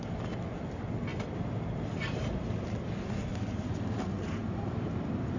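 Steady rumble of street traffic, with a few light clicks as foil plates and serving utensils are handled.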